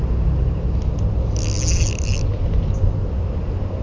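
Spinning reel's drag buzzing for about a second as a hooked fish pulls line off against the loosely set drag, over a steady low rumble.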